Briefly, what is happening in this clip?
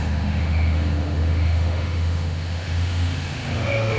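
Electric RC foam airplane in flight: the BM2410-12 brushless outrunner motor and 12x6 propeller give a steady whine.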